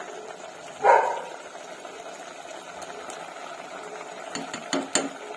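A dog barks once, sharply, about half a second in, over the steady bubbling of curry simmering in a pressure cooker pot. Near the end come a few quick clicks of the steel ladle knocking the pot.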